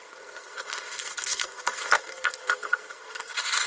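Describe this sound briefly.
Groceries being unpacked: reusable shopping bags rustling and items knocking as they are set on a kitchen bench.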